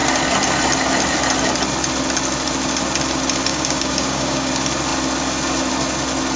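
Chinese mini lathe running steadily while a large HSS twist drill bores into the spinning workpiece, a steady hum with a high whine over it.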